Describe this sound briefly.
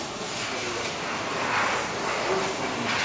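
Paintball encapsulation machine running with its die roll turning: a steady hissing, rushing mechanical noise with small swells now and then.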